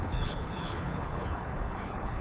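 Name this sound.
bird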